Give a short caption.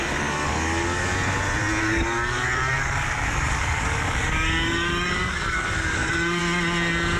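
IAME KA100 100cc two-stroke kart engine heard from the driver's seat on track.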